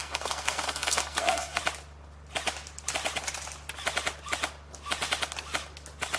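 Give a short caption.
Airsoft guns firing in rapid full-auto bursts: a fast rattle of shots in four or five bursts with short pauses between them.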